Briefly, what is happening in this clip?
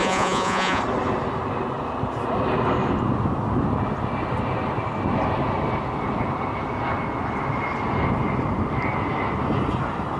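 Model jet turbine of a BVM Ultra Bandit RC jet in flight: a high-pitched whine and rush that swells as the jet comes close.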